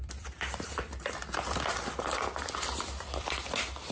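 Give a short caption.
Cardboard blind-box toy packaging being torn open by hand, a run of crinkling and tearing with sharp snaps of the card.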